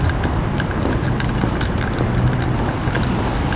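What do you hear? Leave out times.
A camera carried by a walking person: a steady rumble of handling and wind noise on the microphone, with many faint, scattered clicks and jingles.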